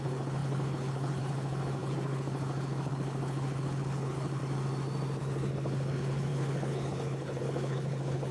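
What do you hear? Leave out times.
Light helicopter in steady cruising flight, heard from inside the cabin: a constant engine and rotor drone with a strong low hum.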